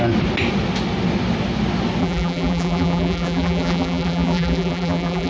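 A few light metallic clinks of an open-end wrench against the fittings of a HydroVac vacuum brake booster while its top lock nut is adjusted, over a steady low hum.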